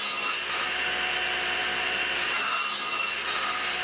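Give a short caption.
SawStop table saw running and cutting a series of closely spaced kerfs into a small board on a crosscut sled. The sound comes in several stretches that change abruptly a few times.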